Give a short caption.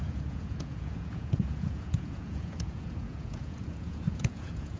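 A football being kicked and controlled back and forth between two players in a passing drill.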